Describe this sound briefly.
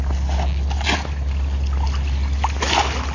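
Shallow water splashing and trickling in scattered bursts as bamboo polo fish traps are plunged down into it and lifted out, over a steady low rumble.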